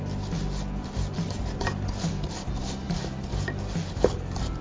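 Steel wire brush scrubbing back and forth on a rusty rear brake caliper bracket in quick scratchy strokes, about three a second. It is scouring surface rust off the pad abutments so the pads have a clean sliding surface.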